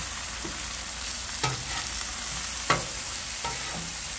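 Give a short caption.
Chicken thighs frying on a Blackstone flat-top griddle, a steady sizzling hiss, with a metal spatula clicking and scraping on the steel cooktop a few times.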